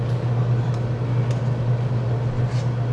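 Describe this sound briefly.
Steady low fan hum, with a few faint clinks of a spoon against a steel soup pot as it is stirred.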